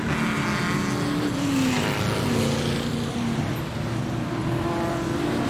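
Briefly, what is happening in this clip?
Formula One car engines revving and passing, several at once. Their pitch rises and falls in overlapping sweeps.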